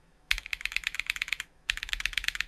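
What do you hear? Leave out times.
Custom Nayeon TKL mechanical keyboard being typed on: Zaku switches lightly lubed with 205g0 and fitted with Durock films, on a polypropylene plate under GMK Dolch R5 keycaps. A few lone key presses come first.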